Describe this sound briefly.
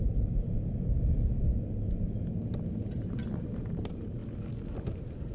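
Wind buffeting the microphone of a camera riding on a mountain bike going downhill, with the tyres rumbling over a rough trail.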